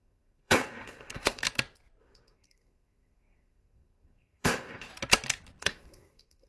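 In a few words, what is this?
rifle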